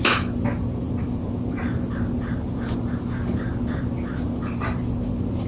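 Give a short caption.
Paintbrush bristles stroking paint onto a wooden drawer front.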